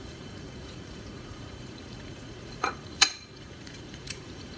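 Steady hiss of water simmering in a wok, with metal tongs clacking twice against the wok about three seconds in as the Chinese broccoli is lifted.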